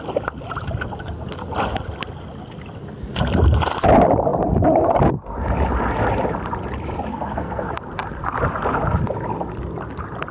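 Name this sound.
kayak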